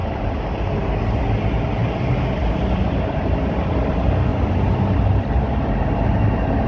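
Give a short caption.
A freight train's locomotive approaching, its low rumble growing steadily louder.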